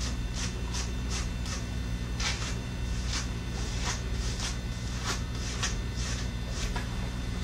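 Slicker brush stroked repeatedly through a Shih Tzu's long coat: faint, short brushing swishes about two to three a second, stopping near the end. A low, steady mains hum runs underneath.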